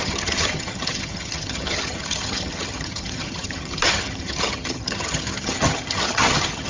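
Clear plastic garment bag crinkling as it is handled and opened, with several sharper crackles in the second half.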